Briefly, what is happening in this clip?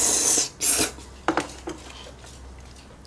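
Close-miked eating of spicy rice cakes and wide Chinese glass noodles in sauce: wet chewing and noisy slurps.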